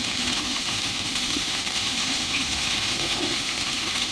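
Rava dosa sizzling in a little oil on a hot tawa, a steady crackling hiss.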